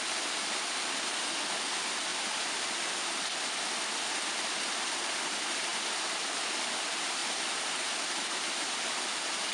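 Small waterfall splashing steadily onto rocks.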